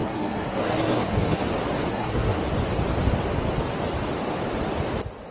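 Steady rushing of a rocky river's white-water rapids below a suspension bridge, with wind buffeting the microphone; it cuts off abruptly about four and a half seconds in.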